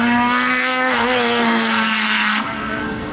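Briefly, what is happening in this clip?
Several historic sports-prototype race cars pass one after another, their engines revving up and down through the gears. Their tyres hiss through standing water on a wet track.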